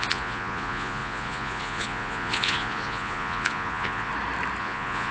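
Brocock Sniper air rifle being lifted and set into a tripod's clamp head: a few sharp clicks and knocks in small clusters, over a steady hiss.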